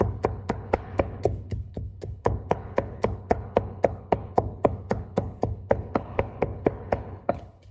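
Cleaver chopping raw pork and garlic into mince on a wooden chopping board, with steady, evenly spaced strokes about four a second and a short pause near the end.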